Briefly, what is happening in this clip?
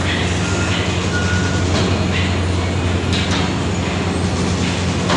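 Automatic roti-making machine running: a steady low motor hum with the rattle of its conveyor belt and dough rollers.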